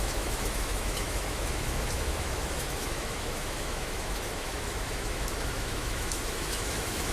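Heavy monsoon rain pouring steadily onto a wet road and pavement, with scattered sharp ticks of nearby drops.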